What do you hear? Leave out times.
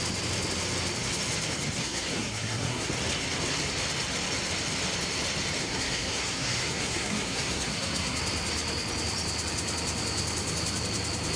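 Pull-type John Deere 360 combine harvester threshing grain while towed by a Case IH 1056 XL tractor: a steady mechanical drone of the working combine and the tractor's engine, with a steady high whine over it.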